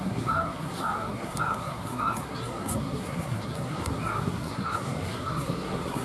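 A bird calling: a run of four evenly spaced arched calls, a pause, then three more, over a low steady rumble.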